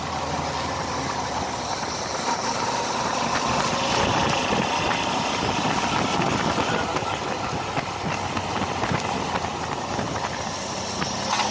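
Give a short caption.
Suzuki V-Strom DL650's V-twin engine running while the bike is ridden; its pitch and loudness rise and fall.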